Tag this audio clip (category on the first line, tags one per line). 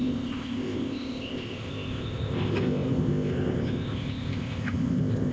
Soundscapes > Nature
sound-installation
soundscape
natural-soundscape
data-to-sound